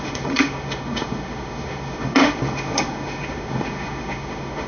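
Chopsticks and a spoon clicking against a bowl while eating: a handful of separate sharp clicks, the loudest about two and a half seconds in.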